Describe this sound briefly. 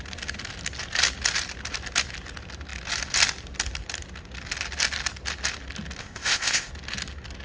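Plastic 4x4 speed cube being turned fast by hand: an irregular run of quick clicks and clacks as its layers turn.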